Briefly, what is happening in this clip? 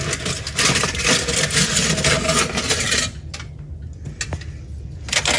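Aluminum foil crinkling and rustling as it is pulled out and crumpled, in irregular spells with pauses between them.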